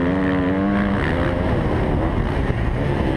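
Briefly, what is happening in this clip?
Motocross dirt bike engine heard close up from an onboard camera, its pitch rising and falling over and over as the rider works the throttle and gears around the track.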